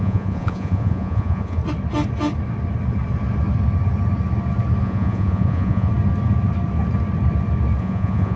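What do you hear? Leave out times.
Steady low rumble of a sleeper coach's engine and tyres while driving, heard inside the cabin.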